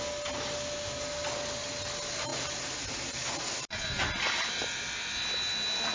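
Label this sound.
steam locomotive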